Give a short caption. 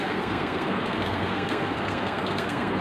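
Egg-coated beef shami kebab frying in shallow oil, the oil sizzling steadily with faint crackles.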